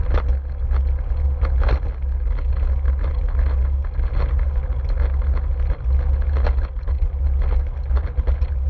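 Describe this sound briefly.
Steady low wind rumble on a handlebar-mounted action camera's microphone while a bicycle rolls over paved streets, with occasional sharp knocks and rattles as the bike jolts over bumps in the paving.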